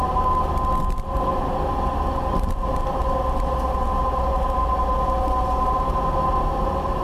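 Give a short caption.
Road and engine noise of a moving car heard from inside the cabin: a steady low rumble with a few steady humming tones that drift slightly in pitch.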